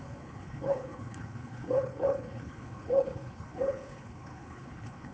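An animal gives about five short, pitched calls at irregular intervals over a steady low background noise.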